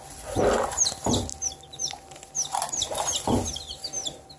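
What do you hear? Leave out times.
Baby chicks peeping: short, high, falling chirps in scattered clusters.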